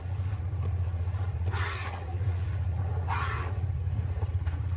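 Asian elephant rumbling: a steady, low, fluttering rumble that sets in right at the start and carries on. Two short hissing puffs of breath sound over it.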